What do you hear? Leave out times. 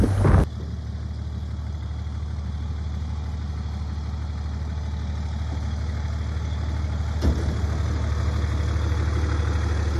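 Pickup truck engine idling, a steady low hum.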